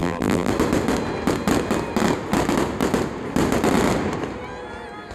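Aerial fireworks bursting in quick succession: a dense run of sharp bangs, several a second, with one especially strong burst past the middle, then thinning out and fading over the last second or so.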